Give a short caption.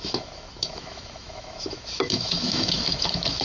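Computer keyboard typing and mouse clicks: scattered single clicks.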